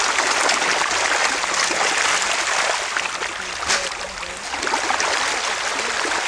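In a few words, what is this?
river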